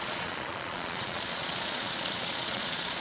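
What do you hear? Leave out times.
Small BO gear motor (a 100 RPM L-type DC motor with a plastic gearbox) running on a 9-volt battery: a steady whir from the little motor and its gears, turning freely now that the jammed gearbox has been cleared, though one gear still has a broken tooth.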